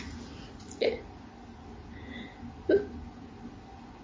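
A quiet room with a few brief vocal sounds from a woman: a soft murmured 'yeah' about a second in and another short mouth sound near the three-second mark, after a short click at the start.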